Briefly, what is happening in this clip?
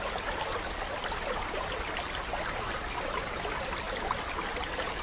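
A stream flowing steadily, a continuous babble of running water with small splashes now and then.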